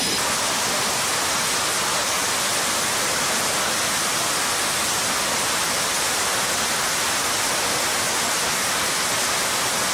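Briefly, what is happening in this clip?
Twin jet engines of an F/A-18F Super Hornet running up on a carrier's catapult before launch.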